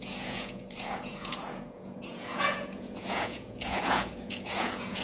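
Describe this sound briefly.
Hand mixing raw rice grains coated with spices, ghee and sugar in a bowl: the grains crunch and rustle in irregular strokes as they are squeezed and turned over.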